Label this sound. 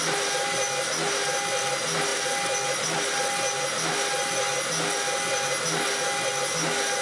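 CNC router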